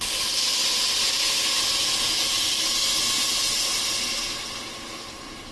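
Water poured into a hot pressure-cooker pot of rice fried in ghee, setting off a sizzle and hiss of steam that starts suddenly, holds steady for about four seconds, then fades.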